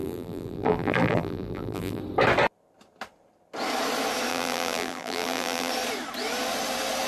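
A few plastic knocks, then after a brief gap a small electric food processor runs steadily, chopping onions, tomatoes and green chillies, its motor pitch dipping and coming back up three times.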